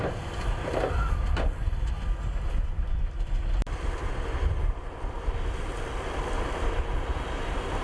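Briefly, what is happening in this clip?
Heavy diesel earthmoving machinery, a bulldozer and dump trucks, running under load as a loud, deep, uneven rumble with scattered clanks and rattles.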